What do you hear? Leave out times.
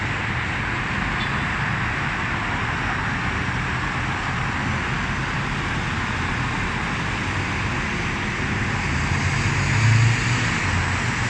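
Steady hum of road traffic heard from high above.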